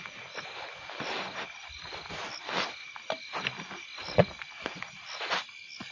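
Steady night chorus of insects and frogs calling, with footsteps through grass and brush and one sharper knock a little past halfway.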